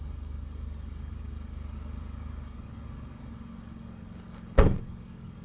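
A car's rear hatch (tailgate) shut with a single sharp thud about four and a half seconds in, over a steady low background hum.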